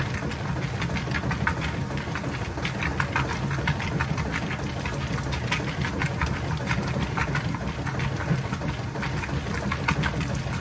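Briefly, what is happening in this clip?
Kenmore 80 Series top-load washer agitating in its rinse water: the motor and drive hum steadily while the agitator churns and sloshes the load.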